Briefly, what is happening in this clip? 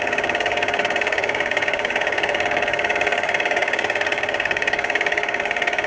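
Steady mechanical whirr and hum of a running cine film projector, unchanging throughout.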